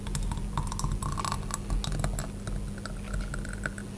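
Thick, hot fruit jam being poured from a plastic jug into a glass jar: a faint scatter of small wet clicks and splats, busiest in the first couple of seconds.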